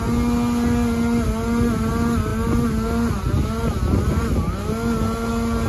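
Chainsaw running at high speed, its pitch dipping and recovering several times as it works through wood.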